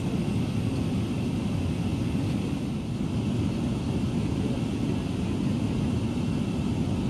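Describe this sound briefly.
Steady low rumble of an Airbus A380 taxiing, heard inside the cabin: engines at taxi power and cabin air, with a faint steady high whine above it.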